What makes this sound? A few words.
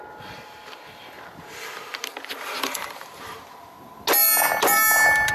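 pistol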